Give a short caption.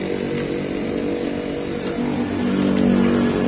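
A small motorcycle engine running.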